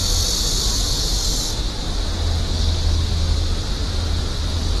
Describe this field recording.
in the Park, Birds sound, Cicada cry, traffic sound, The plane flew through